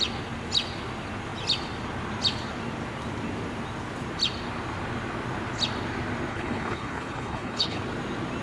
Soundscapes > Other
Field recording of a passing CSX intermodal train in Ridgefield Park, NJ. Recorded with a Zoom H9 Essential recorder. Audio edited in AVS Audio Editor.